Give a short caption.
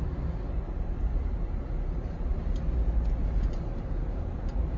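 A car driving on a paved mountain road, heard from inside: a steady low engine and tyre rumble.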